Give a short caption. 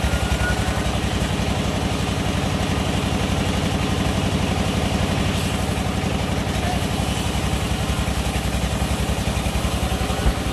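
Large vertical band saw running steadily as it rips a long teak log into planks: a continuous mechanical drone with the blade cutting through the wood.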